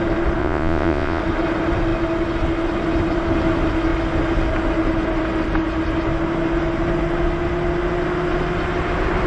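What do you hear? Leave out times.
Electric bike riding along a road: a steady whine from the drive, drifting slightly in pitch with speed, over wind and tyre rumble.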